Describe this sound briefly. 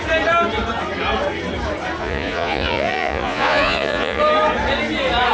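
Overlapping chatter of many people talking at once, with no single voice clear.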